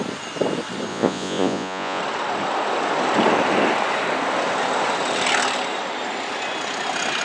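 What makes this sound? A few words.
train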